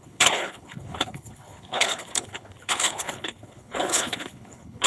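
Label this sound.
cast net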